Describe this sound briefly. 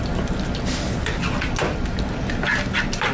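Wooden spatula stirring thick yogurt and grated zucchini in a nonstick frying pan, with scattered light scrapes and knocks against the pan and one low thump just after it begins.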